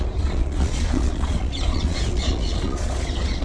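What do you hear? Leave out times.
Cow being milked by hand into a plastic bucket.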